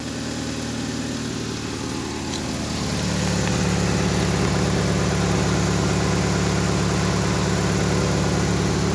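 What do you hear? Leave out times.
Mitsubishi Chariot Grandis idling, heard right at the tailpipe: a steady low engine note under a loud rushing sound.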